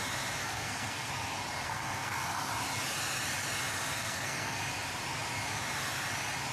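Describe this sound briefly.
Handheld hair dryer blowing steadily to dry a freshly sprayed coat of clear leather lacquer, with a faint steady high whine. The rush of air swells and eases a little as the dryer is swept over the seat.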